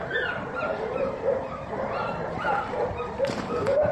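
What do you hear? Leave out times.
Dogs whining and giving short yips, many brief high-pitched calls in quick succession.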